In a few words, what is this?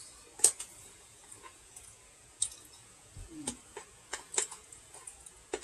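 utensil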